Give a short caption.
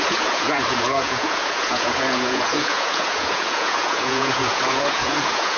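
River water running steadily, a continuous rushing wash.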